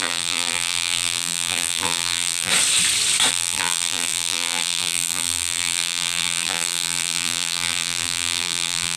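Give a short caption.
Garlic and onion sizzling in hot oil in a metal wok, with a metal spatula scraping and clicking against the pan as they are stirred.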